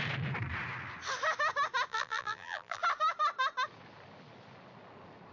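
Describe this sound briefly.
An explosion fades away.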